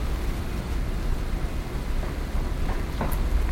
Puxin, Taoyuan - Station platforms
in the Station platforms, Sony PCM D50+ Soundman OKM II
Yangmei City, Taoyuan County, Taiwan